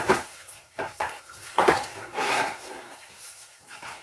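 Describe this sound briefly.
Water sloshing and splashing in a plastic basin as it is filled from a hose and worked by hand.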